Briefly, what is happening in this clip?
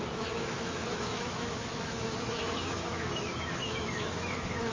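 Honeybees buzzing at the hive entrance: a steady drone of many wingbeats, its pitch wavering slightly as bees fly in and out close by.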